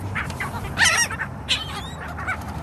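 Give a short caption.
A flock of laughing gulls calling, with many short, nasal calls overlapping.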